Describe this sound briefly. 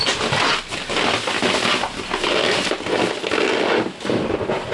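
Winter boots crunching and scuffing on frost and packed snow, with irregular knocks and scrapes as a heavy barrel stove is carried out.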